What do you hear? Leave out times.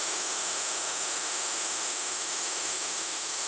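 Wood-Mizer LT40 Wide portable band sawmill cutting steadily through a large sycamore log, one even, unbroken sound with no pauses.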